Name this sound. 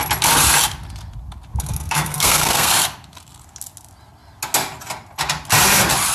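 cordless drill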